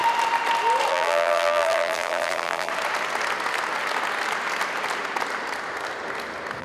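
Crowd in a sports hall applauding and cheering. Two long rising whoops carry over the clapping in the first few seconds, and the applause slowly fades toward the end.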